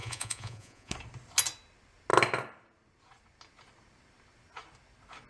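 A ratchet and socket clicking as they loosen a chainsaw's spark plug, with a loud metallic clank about two and a half seconds in. Faint light ticks follow as the plug is spun out by hand.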